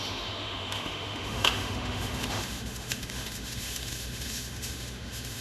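Thin plastic bag crinkling as it is drawn over a plate and wrapped, with a few sharp clicks, the loudest about one and a half seconds in, over a steady low background rumble.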